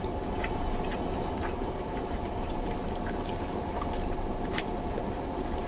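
A person eating by hand and chewing: a few faint, scattered wet clicks and smacks over a steady background hum.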